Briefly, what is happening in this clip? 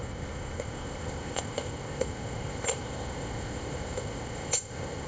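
Small metallic clicks and ticks from circlip pliers working the retaining ring on an angle grinder's gearbox spindle.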